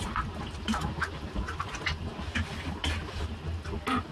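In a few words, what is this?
stirring spoon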